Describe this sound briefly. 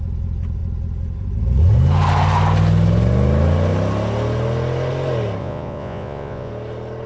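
A GMC Sierra 1500's 6.2L V8 is heard through an MPI Bullnoze stainless cat-back exhaust. It comes in with a short flare that settles to a steady idle.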